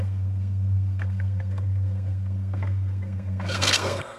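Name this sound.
hum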